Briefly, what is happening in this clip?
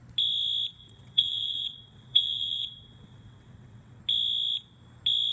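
Simplex 4100U fire alarm system sounding a high-pitched tone in the temporal-three evacuation pattern: three short beeps, a pause.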